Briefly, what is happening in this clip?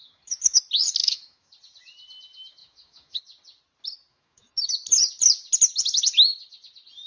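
White-eye (pleci) singing in bursts of rapid, high-pitched twittering chirps and trills with short pauses between phrases. A faint steady high tone runs underneath.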